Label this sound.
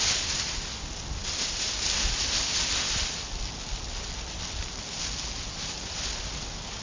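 space blanket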